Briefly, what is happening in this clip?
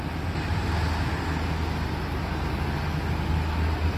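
A car's engine idling steadily: a low, even hum with a faint hiss over it.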